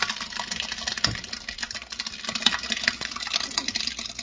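Thick blended apple mash sliding out of a blender jar into a stainless steel pot, a dense run of small wet splats and clicks.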